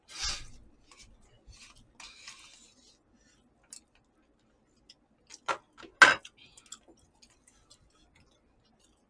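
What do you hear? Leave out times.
Eating utensils clicking and scraping against takeout food containers.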